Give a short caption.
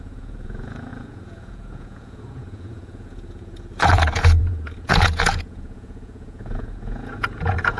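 ATV engine running low and slow in the background.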